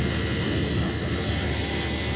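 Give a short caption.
Freight train of Taki 1900 cement tank wagons rolling past as it departs behind a DF200 diesel locomotive, a steady rumble of wheels on rail. A thin steady high tone runs through it.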